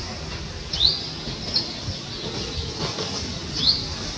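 A bird calling faintly in short, high, rising chirps, four of them about a second apart, over a low outdoor background hiss.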